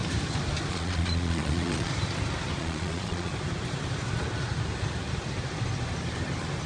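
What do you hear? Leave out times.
Steady street background with a low rumble of passing traffic.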